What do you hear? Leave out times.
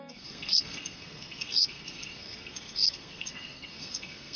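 Night ambience of crickets.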